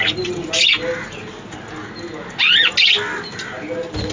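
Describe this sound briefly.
A flock of budgerigars chirping and chattering, many short, high-pitched calls in busy bursts with quieter stretches between them.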